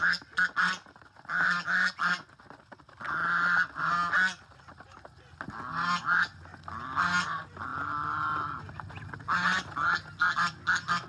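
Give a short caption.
Domestic ducks feeding together at a trough: repeated loud honking quacks over fast clicking and dabbling of bills in the feed.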